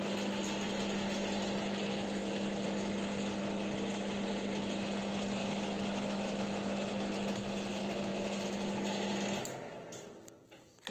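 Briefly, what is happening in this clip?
WEISAN CJM360 metal lathe running under power with the cross feed engaged: a steady machine hum with a strong low tone from the motor and gears.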